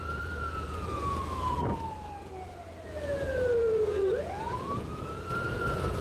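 Fire engine's siren wailing, heard from inside the cab: a quick rise in pitch, then a slow fall lasting about four seconds, with the next quick rise near the end. A steady low engine rumble sits underneath.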